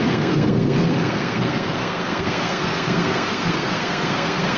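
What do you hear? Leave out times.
Torrential typhoon rain pouring steadily.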